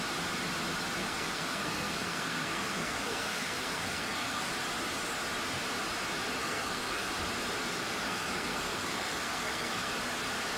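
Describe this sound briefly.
Loud, steady hiss of steam escaping as a steam locomotive draws slowly alongside between coaches, with no break or rhythm.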